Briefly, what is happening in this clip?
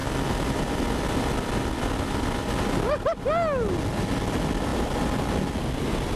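Underbone motorcycle cruising at speed, its engine running steadily under wind rush on the camera's microphone.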